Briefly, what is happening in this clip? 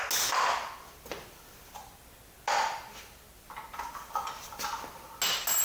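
Irregular metallic clinks, taps and knocks of hand tools working on an office chair's metal base.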